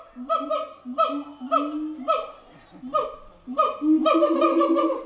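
Siamangs singing: a fast run of loud, honking bark calls, about two a second, each dropping in pitch, with a lower held note sounding under some of them.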